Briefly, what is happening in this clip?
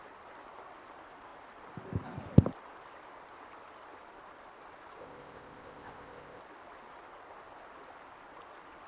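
A stream of running water, steady throughout.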